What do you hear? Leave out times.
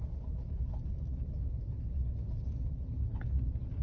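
Low, steady rumble of a car driving, heard from inside the cabin: engine and tyre noise.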